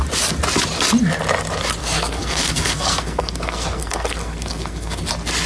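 A dog crunching and chewing dry kibble out of a stainless steel bowl: irregular crisp crunches, with small clicks as the kibble knocks against the metal bowl.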